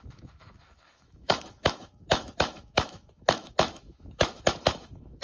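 Competition pistol fired rapidly in quick pairs, about a dozen shots starting a little under one and a half seconds in, the double-taps of engaging each target twice.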